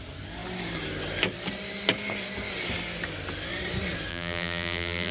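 A small engine running steadily in the background, its hum wavering a little, with two sharp clicks about one and a half and two seconds in.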